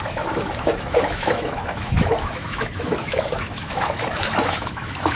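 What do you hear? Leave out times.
Dogs wading through a shallow creek, the water splashing and trickling around their legs in an irregular run of small splashes.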